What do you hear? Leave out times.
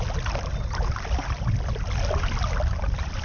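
Kayak paddles dipping and splashing and water rushing along the hull at the bow as the kayak glides through calm water. There are irregular small splashes over a low, steady rumble.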